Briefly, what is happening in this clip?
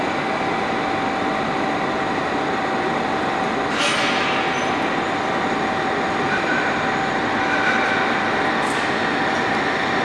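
A DB ICE 3 high-speed electric train (Siemens Velaro) rolling slowly in to stop at a platform, with a steady whine under the running noise.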